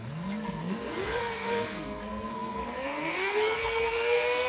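Sport motorcycle engine revving hard: its pitch climbs about a second in, drops back, then climbs again about three seconds in and holds high near the end.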